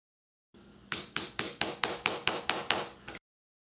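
Hammer striking a metal eyelet setter on a concrete floor, nine quick blows at about four to five a second, each with a bright metallic ring: setting and crimping a metal eyelet through a leather bag.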